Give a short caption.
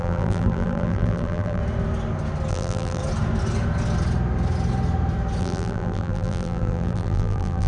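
Detroit Diesel 6V71N two-stroke V6 diesel of a 1982 GM New Look bus, heard from the rear of the passenger cabin, running under way with a steady low rumble.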